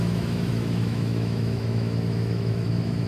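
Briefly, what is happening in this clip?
Steady low engine hum, holding one pitch with several even overtones.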